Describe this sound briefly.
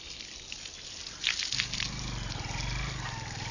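Water from a garden hose spraying and splashing onto plants: a steady hissing spray that grows louder.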